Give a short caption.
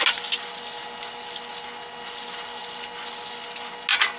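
Rubbing and scraping on wooden saw handles, with scattered light knocks and clicks of wood on the workbench as the handles are picked up and set down. Part of it is played sped up.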